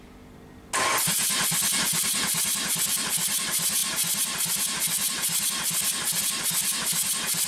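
Starter motor cranking a Ford 2.0 TDCi four-cylinder turbodiesel for a compression test of its first cylinder. It cuts in about a second in, with an even pulse of about five beats a second as the cylinders come up on compression. The gauge builds to 28 kg/cm², a good, even reading.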